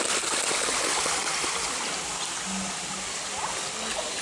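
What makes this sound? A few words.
goose splashing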